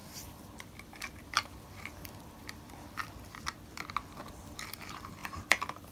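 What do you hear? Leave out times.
Akita puppies gnawing and chewing on a dried chew stick, with irregular small crunches and clicks of teeth on the stick.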